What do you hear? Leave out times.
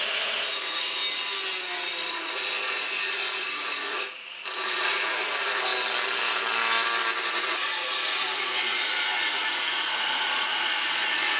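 Angle grinder with an abrasive cut-off wheel cutting through scrap steel plate.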